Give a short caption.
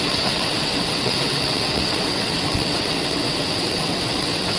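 Running noise of a four-car KiHa 40/KiHa 54 diesel railcar train heard from inside the car: a steady rumble and hiss of wheels on rail, with a few sharp clicks from the track.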